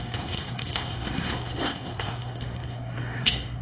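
Metal costume jewelry clinking and jingling as it is handled: a heavy strand of small silver rings rattles, with a few sharper clicks, the loudest about two seconds in.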